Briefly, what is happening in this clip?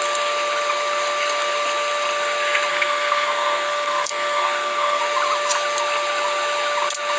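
Light handling noise at a disassembled diesel engine block: a few sharp clicks and a short rustle as gloved hands wipe the crankshaft journals with a shop rag, over a faint steady hum.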